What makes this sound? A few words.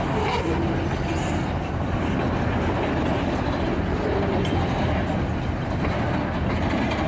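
freight train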